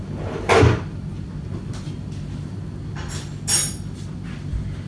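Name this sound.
handling knock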